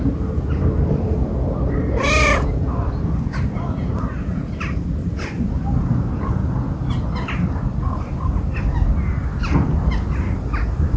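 A crow gives one clear, drawn caw about two seconds in, among scattered short, faint high calls and a low background rumble.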